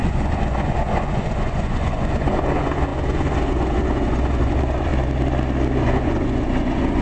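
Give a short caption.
An AgustaWestland EH101 Merlin rescue helicopter's turbine engines and rotors running loudly on the ground with steady engine tones.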